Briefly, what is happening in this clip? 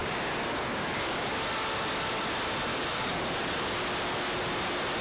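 Steady rush of airflow over a small onboard camera on a Habu RC electric ducted-fan jet, with the fan's whine faintly under it at low throttle as the plane glides in on a landing approach.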